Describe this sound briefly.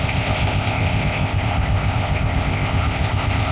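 Diesel locomotive engine rumbling.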